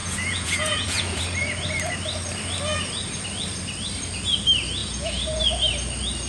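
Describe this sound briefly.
Birds calling in the background.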